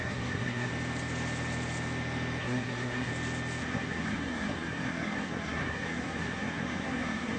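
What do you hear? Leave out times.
Fire engine running its water pump to supply the hoses.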